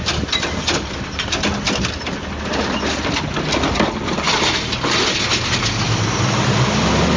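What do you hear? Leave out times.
Automated side-loader garbage truck's diesel engine running with clanks and rattles from the truck.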